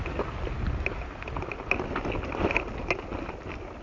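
Vehicle driving slowly on a rough road: a steady low rumble with many scattered, irregular clicks and crackles.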